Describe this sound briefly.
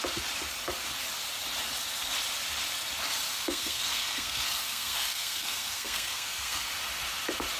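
Pork and chicken pieces sizzling in a steel frying pan while a wooden spatula stirs them, with scattered sharp clicks of the spatula against the pan.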